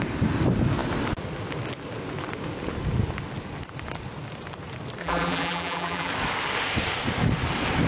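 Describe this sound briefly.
Wind buffeting the microphone over surf breaking on rocks.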